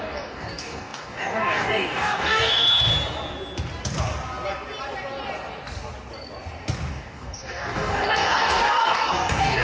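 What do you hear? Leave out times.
Indoor volleyball rally in a gymnasium: players' voices calling out and the ball being struck, echoing in the hall.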